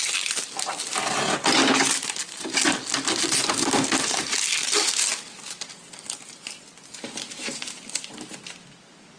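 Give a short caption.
Plastic packaging crinkling in irregular handfuls as it is handled and pulled around a new laser printer.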